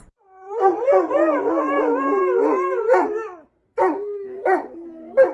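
A dog howling in one long, wavering, warbling note for about three seconds, then after a short break a few shorter whining howls that fall in pitch.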